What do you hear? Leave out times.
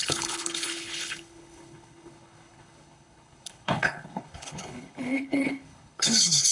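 Wire whisk beating a yeast-and-water mixture in a stainless steel bowl.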